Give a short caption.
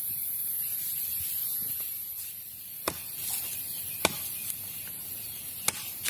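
Machete blade chopping into a wooden stick held upright on the ground.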